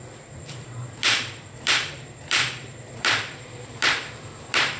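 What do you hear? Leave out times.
Kitchen knife slicing through a block of tempe and tapping down on a plastic cutting board.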